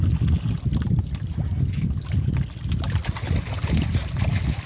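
Wind buffeting the microphone over water lapping at a small outrigger boat, with splashing from about three seconds in as a hooked skipjack tuna is hauled up to the boat side on a handline.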